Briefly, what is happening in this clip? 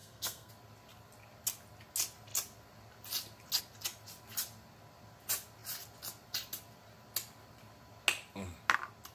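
Close-up mouth sounds of a person eating turkey neck.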